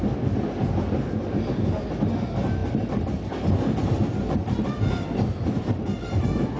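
Carnival street band playing loud drums and percussion in a dense, driving rhythm, with a few brief high tones over it in the second half.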